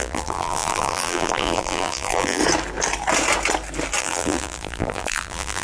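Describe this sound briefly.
Close-miked biting and chewing of a crumb-coated twisted bread stick: crisp crunches and crumbly crackling, with several louder bites among steady chewing.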